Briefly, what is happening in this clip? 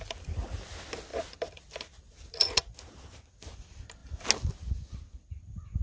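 Metallic clicks and clinks as a .45-70 Sharps falling-block rifle is loaded by hand: a cartridge is slid into the open breech and the breech block is shut.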